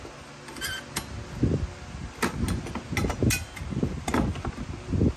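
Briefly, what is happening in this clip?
Irregular clicks, taps and light knocks of hard objects being handled, with rustling in between.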